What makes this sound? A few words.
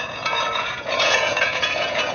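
glass bowls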